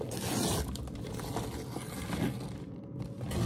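Gift packaging being crumpled and torn open by hand, with the loudest rip about half a second in.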